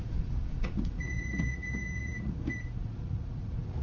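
Room air conditioner unit beeping in answer to its remote: two beeps a little over a second in, the second longer, then a short third beep, with a few faint knocks of movement.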